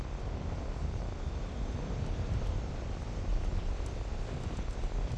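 Steady low rumbling noise, heaviest in the bass, setting in just after the start and holding evenly.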